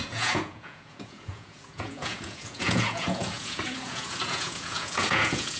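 Kitchen tap running into the sink from about two seconds in, with a sharp knock a little after five seconds, the loudest sound.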